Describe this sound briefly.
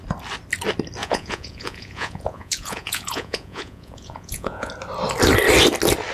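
Close-miked eating: a spoon scooping watermelon fruit punch (hwachae) and chewing of watermelon and soft fruit, with many small wet clicks and smacks. There are a few louder noisy moments.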